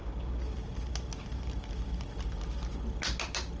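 Makeup brush tapped three times in quick succession against a powder foundation container, sharp clicks near the end, knocking excess powder off the bristles. A few faint clicks come earlier as the brush works in the powder.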